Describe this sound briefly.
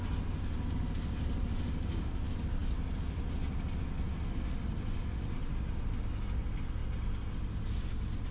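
Diesel engine of a Volvo dump truck running steadily under load, heard from inside the cab as the truck creeps along with its bed raised, spreading gravel, with a continuous rattle from the cab and chassis.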